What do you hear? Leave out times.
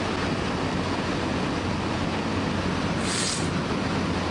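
Steady wind rush on the microphone over the even drone of a Honda CB1100EX's air-cooled inline-four engine cruising at road speed.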